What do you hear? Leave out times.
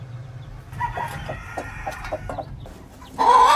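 Chickens clucking and calling in short calls.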